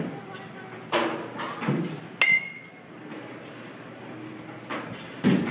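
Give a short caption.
Batting-cage sounds.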